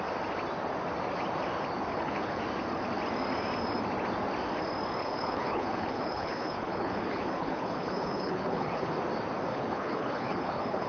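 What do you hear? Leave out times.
A dense, steady chorus of calling animals.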